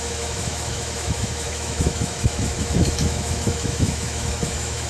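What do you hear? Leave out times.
Spatula scraping and knocking against a kadai in short irregular strokes as thick curry gravy is stirred and scooped into a steel bowl, over a steady low mechanical hum.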